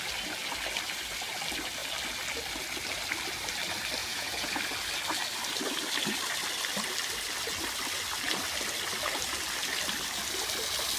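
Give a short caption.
Steady trickle of water falling into a garden pond from its water feature.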